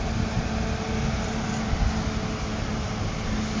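A steady mechanical hum over a constant rushing noise.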